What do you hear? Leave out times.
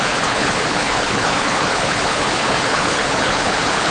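Steady gentle rain, an even hiss with faint scattered drop ticks.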